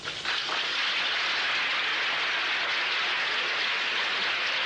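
A large audience applauding: a dense, even clatter of clapping that builds up about half a second in and then holds steady.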